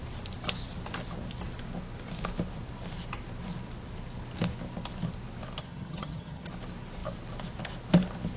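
Soft, irregular clicks and taps of fingers pressing Play-Doh into the plastic mold on a Play-Doh Can Heads Hulk figure and handling the hollow plastic toy, over a faint steady hum.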